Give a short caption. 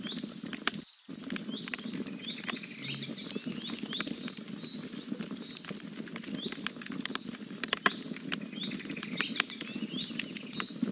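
A wood campfire crackles with frequent sharp pops over a steady low rush of flame, while small birds sing repeated chirping phrases.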